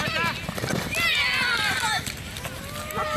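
Sideline spectators shouting and cheering during a junior rugby league tackle. There is a sharp knock about half a second in, a burst of many raised voices just after it, and one long held shout near the end.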